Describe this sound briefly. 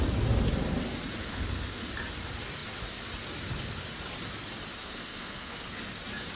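Heavy rain falling steadily, with rolling thunder.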